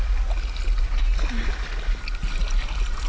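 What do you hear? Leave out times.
Kayak paddle strokes and small splashes of water around an inflatable kayak, under a steady low rumble.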